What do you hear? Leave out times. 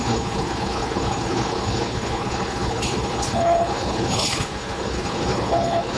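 Diesel railcar running along the track, heard from the cab.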